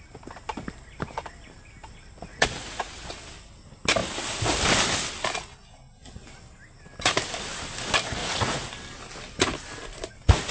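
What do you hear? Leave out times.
Pole-mounted harvesting chisel (dodos) striking and cutting into oil palm frond bases, with sharp knocks throughout. Four long, loud rustling swishes of palm fronds being cut free and falling.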